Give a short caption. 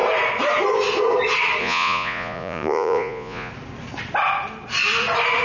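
Several shelter dogs barking in their kennels, the barks overlapping with hardly a break.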